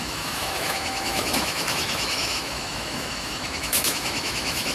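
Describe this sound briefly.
Leafy tree branches being snapped and torn off by hand: sharp cracks.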